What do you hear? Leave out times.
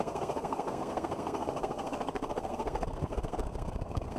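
Helicopter in flight, heard from aboard: loud, steady rotor and engine noise with a faint constant drone.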